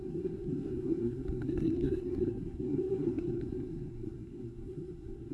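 Low, steady rumble of wind and road vibration picked up by a camera mounted on a moving bicycle, swelling a little in the middle, with a few faint clicks and rattles.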